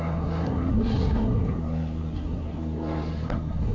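Spinning reel being cranked to retrieve line, with faint ticking, over a steady low hum of several even tones; a single sharp click about three and a half seconds in.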